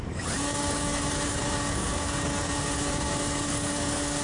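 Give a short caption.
Brushless electric motor and propeller of a radio-controlled FPV plane, heard through the onboard camera's microphone over steady wind rush.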